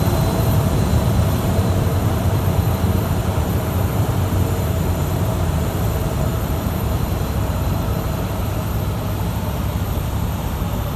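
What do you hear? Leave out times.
Steady mechanical drone of aircraft and ground equipment on an airport apron.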